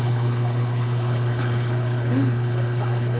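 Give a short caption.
A steady low hum.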